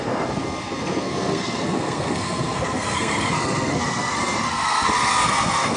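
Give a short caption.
Large scale radio-controlled helicopter in flight.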